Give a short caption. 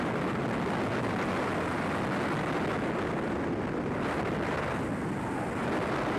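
Loud, steady wind rush buffeting a helmet camera's microphone in skydiving freefall.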